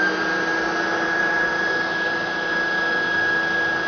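Electric stand mixer running at a steady speed with a high motor whine, its beaters whipping egg whites and sugar to stiff peaks.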